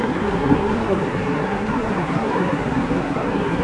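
Steady background hiss with a faint low hum, even throughout with no distinct events: room tone, such as from a fan or air conditioner running.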